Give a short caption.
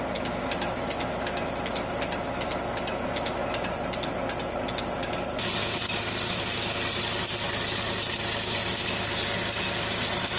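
Massey Ferguson 240 tractor's three-cylinder diesel engine running steadily under load, driving a belt-driven tubewell pump.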